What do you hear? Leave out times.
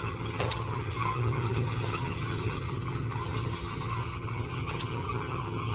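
Small crawler bulldozer's diesel engine running steadily under load while it pushes dirt.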